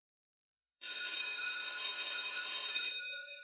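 A bell ringing loudly and steadily for about two seconds, then dying away as it rings out.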